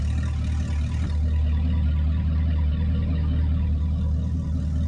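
Boat engine running steadily, a low drone.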